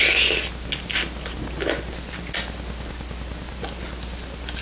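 Mouth sounds of seafood being eaten close to the microphone: a short sucking hiss as the food goes in, then soft chewing with a few sharp clicks over the next two and a half seconds.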